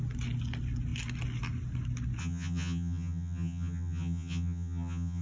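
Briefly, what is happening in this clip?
Crisp iceberg lettuce leaves rustling and crackling as they are handled and pressed onto a bun, in scattered short crinkles over a steady low hum.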